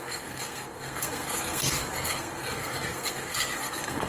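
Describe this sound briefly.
Kitchen utensils clinking and knocking against pots and dishes.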